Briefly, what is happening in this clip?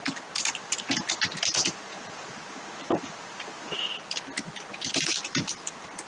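Computer keyboard typing: irregular runs of keystrokes with short pauses between them.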